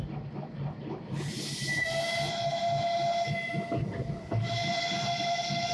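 Steam whistle of a Borsig narrow-gauge steam locomotive blowing two long blasts with a short break between them, a hiss of steam just before the first, over the rumble of the moving train. It is the 'attention' (baczność) warning signal.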